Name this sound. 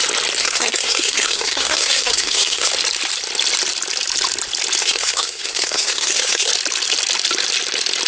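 spring water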